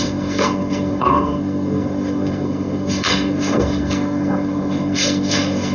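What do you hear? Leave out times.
A few faint clicks and taps from small toiletry bottles being handled.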